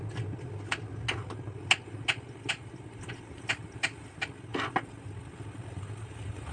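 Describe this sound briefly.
Kitchen knife chopping onion and tomato on a wooden cutting board: irregular sharp taps over a steady low hum.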